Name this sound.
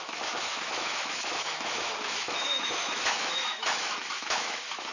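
pistol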